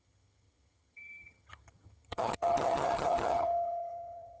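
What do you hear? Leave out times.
Shot timer's short start beep.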